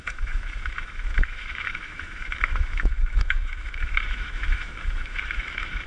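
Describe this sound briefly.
Wind buffeting the microphone of a camera on a mountain bike riding over a rough dirt and gravel trail, with the bike rattling and clicking over the bumps and a steady hiss.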